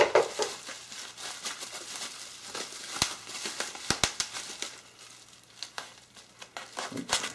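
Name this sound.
bubble wrap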